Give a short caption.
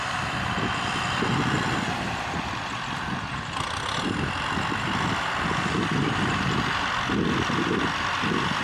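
Kubota M6040SU tractors' diesel engines running under load as their front blades push soil.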